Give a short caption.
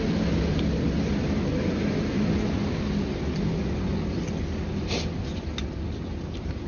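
A steady low machine hum in the background, with a few sharp metallic clicks of a wrench on a rocker arm's valve-clearance adjusting screw and locknut as the tappet clearance is set with a feeler gauge.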